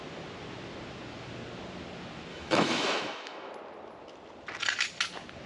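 A single 9mm pistol shot from a Glock 19, sharp and loud with a short echoing tail, about two and a half seconds in: the last round left in the chamber. A few quieter sharp clicks follow about two seconds later, and one more near the end.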